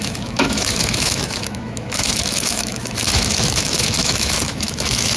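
Clear disposable plastic glove crinkling as a hand handles hard-dried beef liver pieces on a plastic food-dehydrator tray, in irregular crackles, with a sharp tap about half a second in.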